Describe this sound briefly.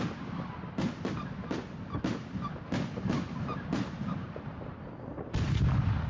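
Firework cakes (batteries) firing: a long run of sharp bangs from shells launching and bursting overhead, coming at irregular intervals, each dying away in a trailing echo.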